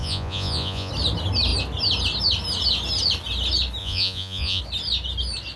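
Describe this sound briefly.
A flock of young chicks peeping nonstop.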